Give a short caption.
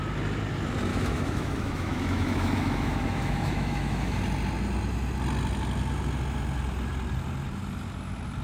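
Heavy diesel engine of earthmoving machinery running steadily, its low drone rising and falling with load as it works.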